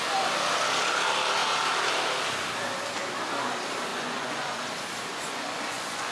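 A motor vehicle passes close by on the street, its noise swelling to a peak about a second in and fading away over the next couple of seconds, leaving steady traffic hum.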